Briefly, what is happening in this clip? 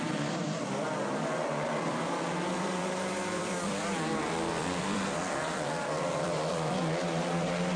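Several 250cc winged dirt-oval racing karts racing around the track, their engines revving up and easing off again and again as they pass through the turns and along the straights.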